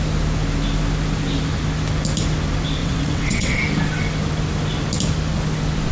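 Computer mouse clicking in near silence: three quick double clicks, the first about two seconds in and the others each a second or so later, over a faint steady hum.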